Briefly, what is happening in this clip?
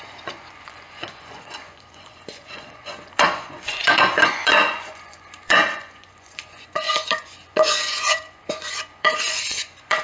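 Wooden spatula scraping fish curry out of a nonstick frying pan into a ceramic bowl.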